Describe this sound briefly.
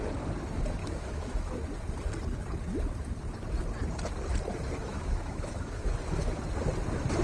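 Wind buffeting the microphone over the steady wash of rough sea waves against the rocky shore.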